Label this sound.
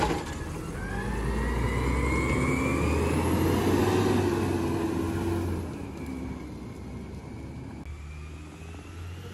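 garbage truck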